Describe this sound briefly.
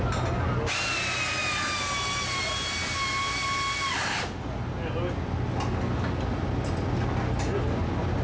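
A handheld power tool, drill-like, runs in four bursts. Its whine drops in pitch through each run, and the last burst is short.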